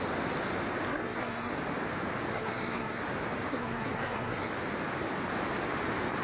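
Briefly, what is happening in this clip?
Waterfall rushing steadily.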